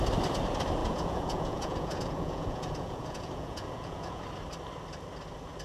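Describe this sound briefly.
Road and drivetrain noise heard from beneath a 1995 Jeep Wrangler YJ with a GM Corporate 14-bolt rear axle as it drives on pavement.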